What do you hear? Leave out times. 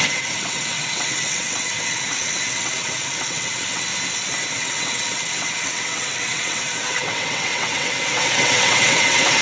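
Large log band saw running, a steady whine on several tones over a loud hiss.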